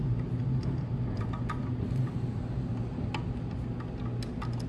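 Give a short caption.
Scattered small metallic clicks and ticks of a hand screwdriver backing out the screws on the oxygen concentrator compressor's heads, with the loosened screws and parts being handled, over a steady low hum.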